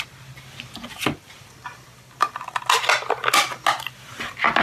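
A run of sharp plastic clicks and taps as a Stampin' Up! ink pad in its plastic case and a clear acrylic stamp block are handled and set down on the craft mat, thickest about three seconds in.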